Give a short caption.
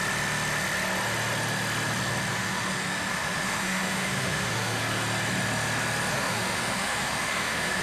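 Makita 36-volt brushless reciprocating saw on its lowest speed setting, cutting through a metal pipe with an 18-teeth-per-inch blade that is dulling as it cuts. The motor and blade make a steady, loud run with a high-pitched tone held above it.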